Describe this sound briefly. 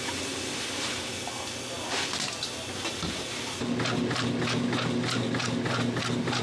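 A steady hiss.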